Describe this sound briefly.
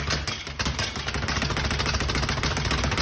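Speed bag being hit in a fast, continuous rattle against its rebound platform.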